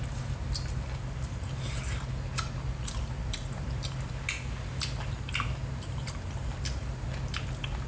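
Close-miked chewing of seafood, with scattered wet mouth clicks and smacks, over a steady low hum.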